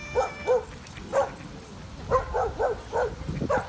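Dog barking repeatedly: a run of about nine short barks at an uneven pace.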